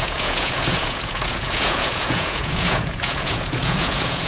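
Heavy rain falling on a car's roof and windshield, heard from inside the cabin as a steady hiss, with a faint soft knock about every second and a half.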